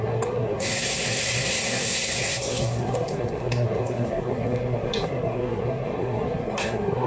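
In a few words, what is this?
water tap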